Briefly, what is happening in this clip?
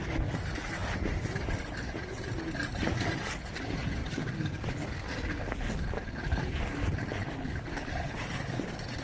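Footsteps on paving and the rustle of a phone carried while walking, over a steady background hiss.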